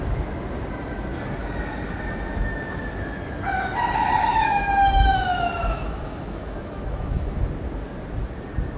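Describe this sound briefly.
Cockerels crowing at dawn.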